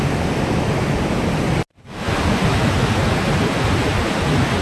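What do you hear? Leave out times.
Steady rush of fast-flowing river water through a rock channel.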